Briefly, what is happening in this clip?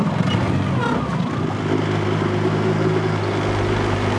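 Small outboard motor driving an aluminium boat.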